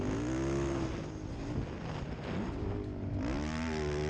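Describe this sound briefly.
Sport quad (ATV) engine heard from the rider's helmet, revving up and dropping off again and again as it accelerates and backs off through the turns and straights of a dirt motocross track.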